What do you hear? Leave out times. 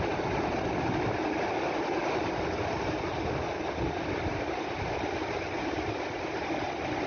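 Steady wash of distant ocean surf with wind gusting on the microphone.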